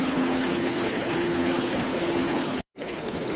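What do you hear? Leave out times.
An aircraft passing low overhead, its engine drone shifting in pitch, over the steady wash of breaking surf.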